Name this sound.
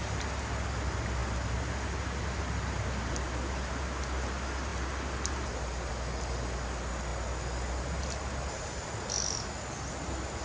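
animal chirping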